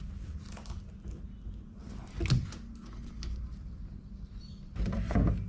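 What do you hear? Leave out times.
Scattered light clicks, knocks and scrapes of hands and a thin pry tool working at the edge of a car's window glass and its seal.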